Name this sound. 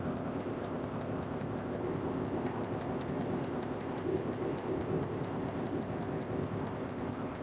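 machinery hum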